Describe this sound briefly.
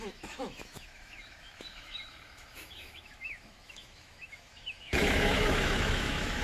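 Small birds chirping faintly in the background.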